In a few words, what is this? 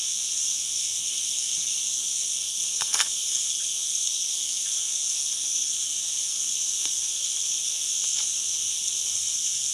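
insects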